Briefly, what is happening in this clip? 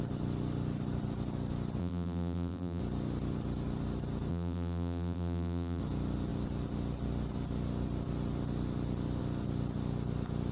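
Steady hiss with a low electrical hum underneath and no other sound. It is the noise floor of a silent film's transfer, which has no soundtrack.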